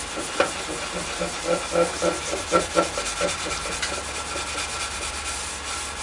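Bare hand rubbing a beeswax and coconut oil mixture into the end grain of a warm wooden cutting board: a faint run of soft rubbing strokes, about three a second, that die away over the last few seconds.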